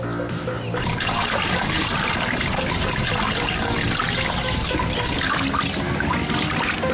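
Water poured in a stream into a shallow plastic tub, splashing and sloshing around an eel as hands rub it clean, starting about half a second in.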